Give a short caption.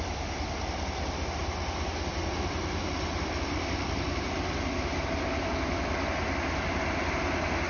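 Deutz-Fahr 36.10 chamomile harvester running steadily as it works the crop, its diesel engine and picking mechanism making a continuous mechanical din.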